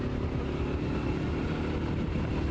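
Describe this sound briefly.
Kymco MXU 250 quad's single-cylinder four-stroke engine running under load while being ridden, its pitch rising and falling with the throttle.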